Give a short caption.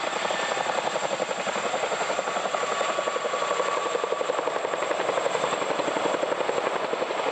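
CH-47J Chinook tandem-rotor helicopter with twin turboshaft engines lifting off and climbing away overhead: a loud, steady rotor beat over the turbines, with a thin high whine throughout.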